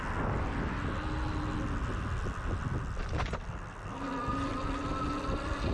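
Wind and road rumble from a RadRunner e-bike on the move, with a short rattle just past three seconds. From about four seconds in, a faint whine slowly rises in pitch.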